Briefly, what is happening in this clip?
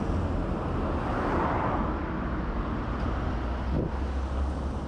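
Road traffic on a residential street: several cars passing one after another, each a swelling and fading rush of tyres and engine over a steady low rumble.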